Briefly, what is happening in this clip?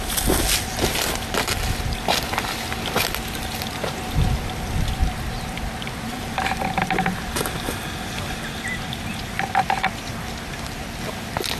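Plastic drip irrigation tubing and its emitter being handled.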